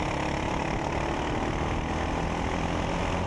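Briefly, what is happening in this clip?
Racing kart engine heard from on board, running hard throughout a lap. Its pitch rises and falls as the kart accelerates out of corners and lifts off for them.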